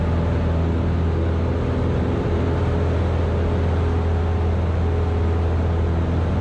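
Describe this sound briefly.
Single-engine Cessna's piston engine and propeller at climb power, a loud steady low drone heard from inside the cockpit.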